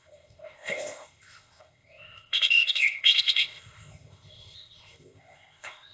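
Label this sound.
bulbul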